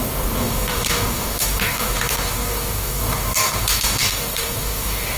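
Pen stylus tapping and scratching on a writing tablet while handwriting equations: about ten sharp, irregular clicks, some in quick pairs, with faint scratching between them.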